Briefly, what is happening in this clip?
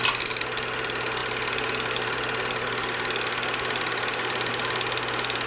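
Film projector's motor running steadily, a constant whirring hum over hiss.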